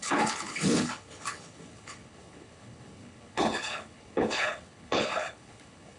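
A spoon scraping and tapping as cake batter is scooped from a bowl into paper cupcake cases, with paper cups set on a metal baking tray. There is a quick cluster of short clicks and scrapes in the first second or so, then three brief scrapes a little over half a second apart.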